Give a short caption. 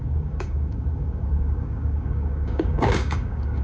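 A clear plastic dessert tub and its lid being handled.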